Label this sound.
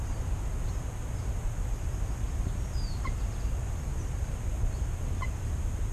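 duck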